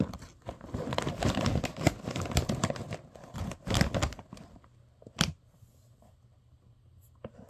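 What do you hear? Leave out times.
Foil-lined plastic snack bag crinkling and tearing open in several long bouts of rustling, with short quiet pauses between them.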